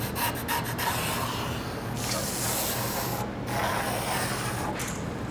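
A pencil scratching on a walnut tabletop as a line is drawn along its edge, an uneven rubbing sound with a few light clicks in the first second. A low steady hum runs underneath.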